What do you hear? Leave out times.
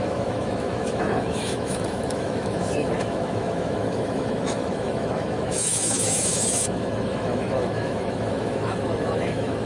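Steady rumble of a tour bus driving, heard from inside the passenger cabin.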